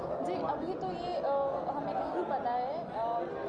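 Speech only: a woman talking over the chatter of other people in a crowded room.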